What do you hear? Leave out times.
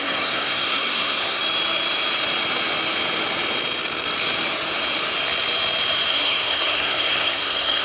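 Electric hand mixer beating a thick creamy filling in a bowl: a few sharp knocks first.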